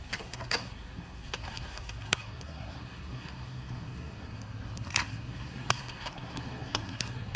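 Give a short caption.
Hands handling a plastic PS4 game case and guitar controllers: scattered sharp clicks and taps as the case is opened, over a steady low rumble.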